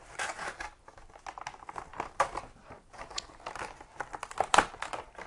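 A clear plastic blister pack being pulled and pried off its cardboard backing card by hand: irregular crinkling and crackling of the thin plastic, with a louder crack about four seconds in.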